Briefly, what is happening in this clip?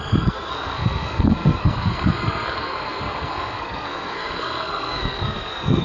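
Corded electric rotary polisher running with a foam pad buffing a boat's painted hull: a steady motor whine that wavers slightly in pitch as the pad is pressed and moved.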